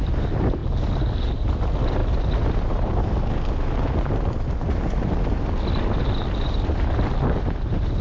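Wind buffeting the microphone on an exposed hilltop: a loud, steady, low rumble, with a brief higher hiss near the end.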